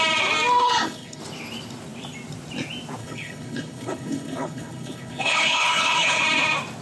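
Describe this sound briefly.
Newborn piglets, not even a day old, squealing: several short high-pitched cries, each rising and falling in pitch.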